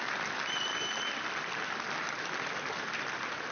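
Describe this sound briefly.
Audience applauding.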